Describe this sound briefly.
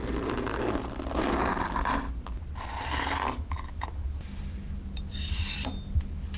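Large kitchen knife cutting through a baked sponge cake, several scraping, crunching strokes as the blade goes through the crust and rubs on the board, followed later by a couple of light clicks.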